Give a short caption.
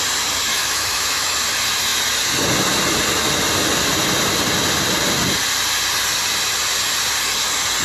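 Dyson Supersonic hair dryer running on its highest heat setting: a loud, steady rush of blown air.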